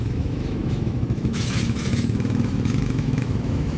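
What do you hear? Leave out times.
Motorcycle engines running in light street traffic: the riding bike's own engine and road noise, with a motorcycle and cargo sidecar just ahead. Other bikes' engines pass close by.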